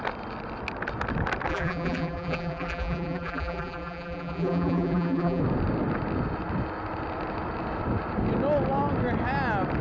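Wind on the microphone and road traffic noise while riding along a multi-lane road, with louder stretches about four and a half and eight and a half seconds in.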